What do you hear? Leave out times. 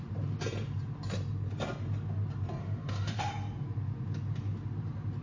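Steady low hum of commercial kitchen machinery, with several clinks and knocks of pans and utensils.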